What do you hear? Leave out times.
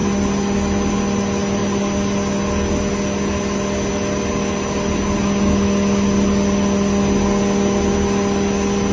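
MultiCam 5000-series CNC router spindle running steadily, its 1/2-inch spiral O-flute bit milling 3/4-inch aluminum plate.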